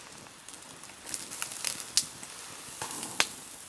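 Charcoal grill fire crackling under a wire basket of shrimp, with a cluster of sharp pops in the middle and one more later on. The fire is burning too hot for grilling.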